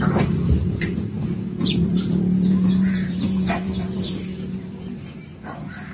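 Small birds chirping in quick, repeated short calls over a faint, steady low hum from an old diesel 'black oil' engine running. The hum fades in the second half.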